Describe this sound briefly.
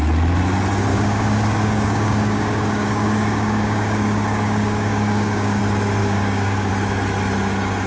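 Caterpillar D6R XL bulldozer's diesel engine running steadily under load while pushing soil.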